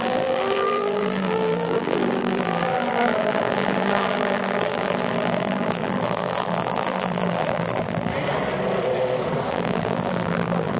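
DTM touring cars' 4.0-litre V8 racing engines, several at once, their pitch rising and falling as they downshift and accelerate through a corner; one note drops sharply about one and a half seconds in.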